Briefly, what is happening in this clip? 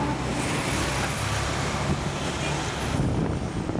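Hong Kong double-decker tram running along street tracks, heard from on board: a steady rumble and rattle of the wheels on the rails.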